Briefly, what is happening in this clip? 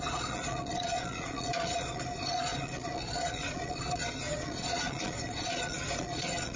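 A utensil stirring water with halved limes and oregano round a metal pot: the liquid swishes continuously, with a few sharp clicks of the utensil against the pot.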